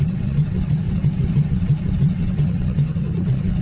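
Starter motor cranking a cold Ford Torino engine in a cold start, a steady rhythmic churning about three times a second, without the engine catching. The long cranking is wearing the battery down.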